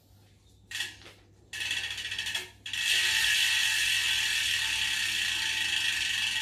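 Rear bicycle hub's freehub pawls ratcheting as the wheel is spun by hand: two short bursts, then a long, steady, fast clicking buzz from about three seconds in. The hub is a Powerway.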